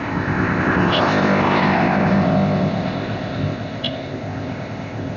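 A motor vehicle passing by on a wet road: engine hum and tyre hiss swell to a peak about two seconds in, then slowly fade.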